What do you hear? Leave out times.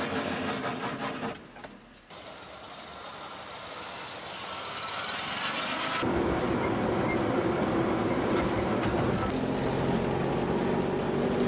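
Classic Fiat 500's air-cooled two-cylinder engine running as the car drives off.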